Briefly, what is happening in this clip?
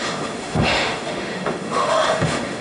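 A woman breathing hard from exertion.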